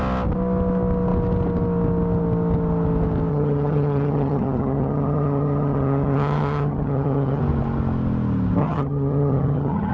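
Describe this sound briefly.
BMW E92 M3's V8 engine driven hard on track, revs rising and falling through the corners.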